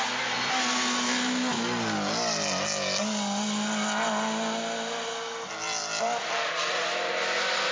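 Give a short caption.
Rally car engines driven hard: the note climbs through each gear and drops back at the shifts and on lifting off, as the cars go by in turn.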